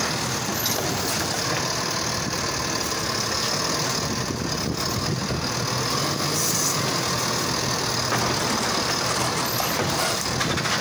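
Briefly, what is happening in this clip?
Automated side-loader garbage truck's diesel engine running steadily while its hydraulic arm lifts a wheeled trash cart and dumps it into the hopper.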